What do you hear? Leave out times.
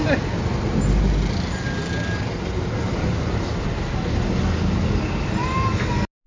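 A car's engine and road noise, heard from inside the cabin while moving slowly through a crowd, with the voices of many people on foot outside.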